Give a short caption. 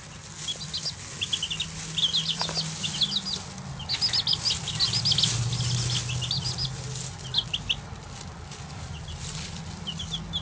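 Baby chicks peeping.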